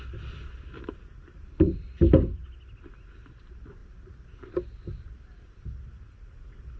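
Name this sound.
background rumble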